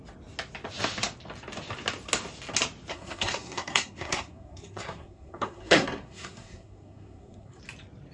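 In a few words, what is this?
plastic bag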